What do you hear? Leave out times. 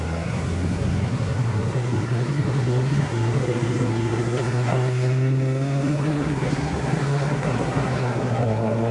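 A line of classic cars and trucks driving slowly past, their engines running steadily in a low drone that swells and fades as each one goes by.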